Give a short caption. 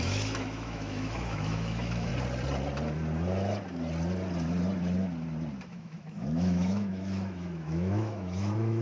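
Off-road jeep engine revving up and down again and again while driving through a muddy, rutted track, with scattered knocks in between.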